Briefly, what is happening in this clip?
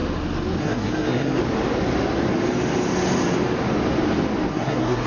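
Interior of a MAN 12.240 midibus under way: its six-cylinder diesel engine pulls through the ZF automatic gearbox over steady road and body noise.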